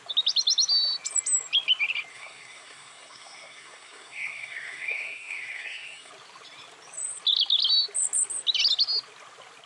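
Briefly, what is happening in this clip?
European robin singing.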